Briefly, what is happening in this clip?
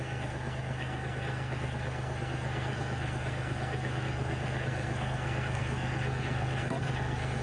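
Kioti CK30 compact tractor's three-cylinder diesel engine idling steadily, with about ten short sharp knocks scattered through, from work on the wall framing.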